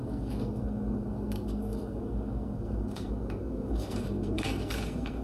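Soft rustling and light handling noises as baby clothes and shoes are picked up and sorted, over a steady low room hum; the rustling is loudest about four seconds in.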